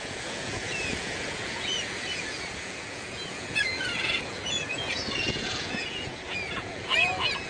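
Gulls calling as they squabble over chips: a few short, falling calls at first, then more, and a burst of loud, repeated calls near the end, over a steady background rush.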